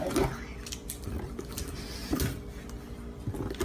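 A cardboard box being opened by hand: packing tape picked at and peeled, and a cardboard flap lifted, giving scattered small scrapes and clicks, the sharpest at the start and about halfway through.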